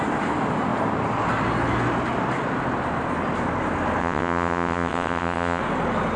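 Steady road traffic noise: a continuous rush of tyres and engines, even in level throughout.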